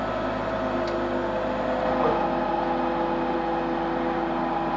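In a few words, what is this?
mobile crane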